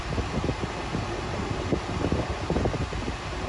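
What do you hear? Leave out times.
Steady rushing noise with an irregular low rumble: wind buffeting the phone's microphone outdoors.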